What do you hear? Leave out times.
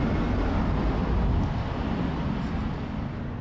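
A motor vehicle passing along the street.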